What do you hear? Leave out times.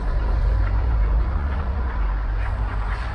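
Car driving on a wet road, heard from outside the car, with tyre hiss.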